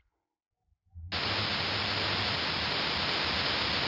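About a second of dead silence, then a steady hiss with a low hum switches on abruptly. It is the background noise of a voice recording, heard before the narration starts.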